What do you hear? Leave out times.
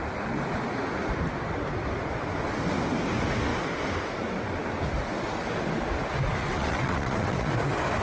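Ocean surf breaking on the shore.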